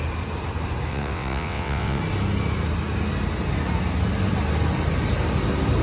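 Road traffic with a vehicle engine approaching, its low hum growing steadily louder.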